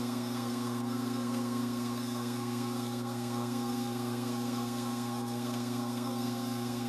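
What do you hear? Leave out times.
Strauch Mad Batt'r electric drum carder running at a constant speed, its motor and turning drums giving a steady, even hum while it cards dog hair.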